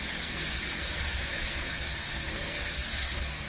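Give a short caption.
Kawasaki KX450F's single-cylinder four-stroke engine revving hard and falling off again and again as the bike is ridden round a motocross track.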